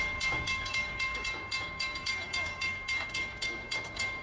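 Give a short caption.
Railroad crossing warning bell ringing in a fast, even rhythm while the gates are down.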